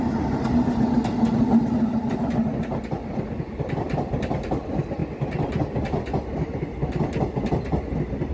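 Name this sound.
train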